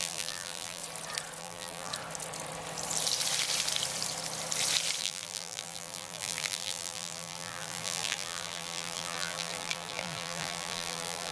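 Breaded fish cutlets deep-frying in a pan of hot oil: steady sizzling and bubbling with many small crackles, louder for a couple of seconds around the middle.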